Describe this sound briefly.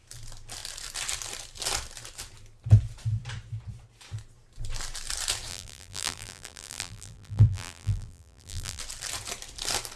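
Foil wrappers of trading card packs being torn open and crinkled by hand, in repeated stretches of crackly rustling.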